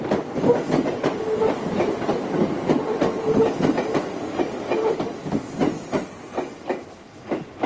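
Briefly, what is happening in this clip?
Seibu 4000 series electric train arriving at the station and slowing.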